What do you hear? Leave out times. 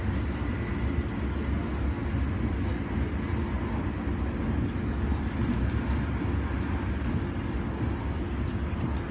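Gautrain Bombardier Electrostar electric train heard from inside the carriage while running at speed: a steady low rumble of wheels on rails, with a constant hum.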